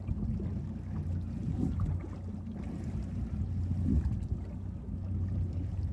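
Wind rumbling on the microphone aboard a small boat rocking in choppy water, with a couple of louder knocks about one and a half and three and a half seconds in.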